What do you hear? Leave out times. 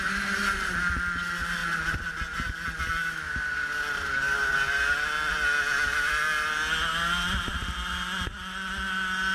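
Racing kart engine heard onboard, its revs climbing along the straights and falling away when the driver lifts for the corners, over wind rumble on the microphone.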